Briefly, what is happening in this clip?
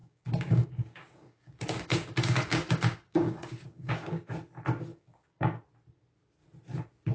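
A deck of cards being shuffled by hand: bursts of rapid card-edge flicks and slaps, with a couple of short pauses.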